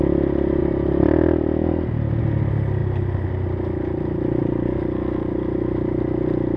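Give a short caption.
Engine of an off-road vehicle running steadily under throttle on a dirt trail.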